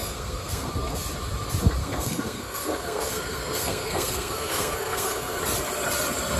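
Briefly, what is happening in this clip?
Narrow-gauge steam locomotive moving slowly past at close range: hissing steam over a low rumble of the wheels on the rails.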